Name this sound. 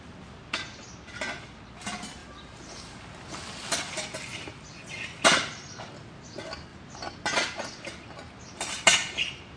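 hand tools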